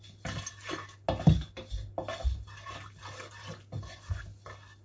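Wooden spatula scraping and tapping against a black wok, spreading olive oil around the pan as it heats. A string of light scrapes and knocks that stop near the end.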